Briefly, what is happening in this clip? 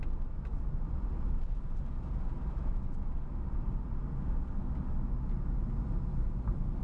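Steady drone of a car on the move, heard from inside the cabin: engine hum and tyre rumble on the road surface.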